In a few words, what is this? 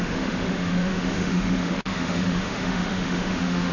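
room hum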